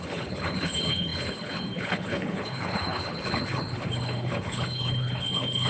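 Milk squirting from a cow's teats into a steel bucket by hand milking, in rhythmic spurts about two a second. A steady low hum joins about four seconds in.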